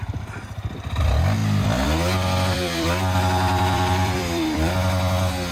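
Yamaha YZF-R125's single-cylinder four-stroke engine revved while the bike stands still. It runs low at first, then the revs climb steeply about a second in and are held high with two brief dips, and they begin to fall near the end.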